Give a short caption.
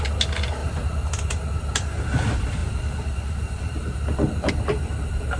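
Scattered light clicks and taps of a plastic grab handle and its fittings being handled and pressed up against a van's headliner, over a steady low hum.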